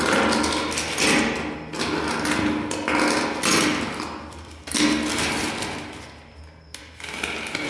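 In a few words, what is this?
plastic handling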